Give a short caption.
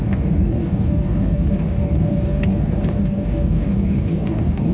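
Steady low rumble and hum of an Airbus A319's engines and airframe heard inside the cabin while the aircraft taxis.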